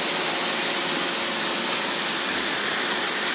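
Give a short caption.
Robot vacuum cleaner running.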